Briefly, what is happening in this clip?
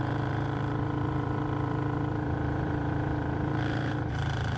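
Harley-Davidson Milwaukee-Eight 117 V-twin with a Stage 2 tune running steadily under way on a Low Rider S. The engine speed rises and falls slightly as the bike cruises along the road.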